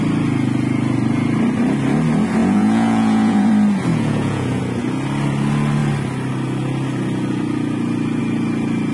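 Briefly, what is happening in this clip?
CFMoto CF 600 ATV's single-cylinder engine running steadily under way on a dirt trail.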